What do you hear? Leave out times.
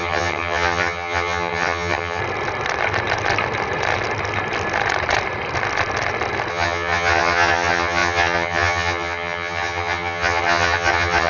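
Rattling and rolling road noise picked up by a bicycle-mounted camera as the bike runs over asphalt, with dense irregular clattering throughout.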